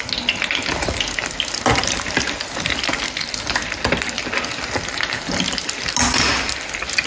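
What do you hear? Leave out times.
Breaded mac and cheese pieces deep-frying in hot oil in a stainless steel pot: a steady crackling sizzle.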